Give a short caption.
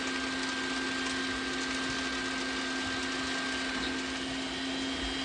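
Vacuum cleaner running steadily with a constant motor hum, its pitch wavering briefly a few times as the suction load changes.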